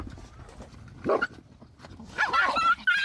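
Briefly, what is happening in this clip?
A pack of dogs and puppies squabbling over food.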